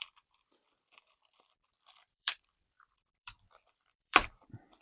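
Small clear plastic bag crinkling as it is pulled open by hand. There are a few scattered crackles, and the two sharpest come near the end.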